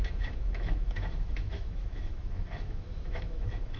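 Light metallic clicks, a few a second and unevenly spaced, from hand work with a tool at the crank and bottom bracket of a new bicycle as the loose bottom bracket is refitted.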